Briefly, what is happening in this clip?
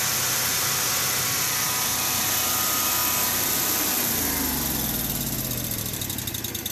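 Generac home standby generator's OHVI engine running steadily at speed while the alternator puts out about 245 volts.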